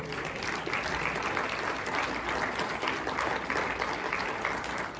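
A congregation applauding, many people clapping together for about five seconds, easing off near the end.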